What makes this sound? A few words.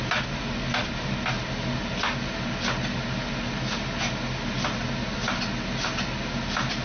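spatula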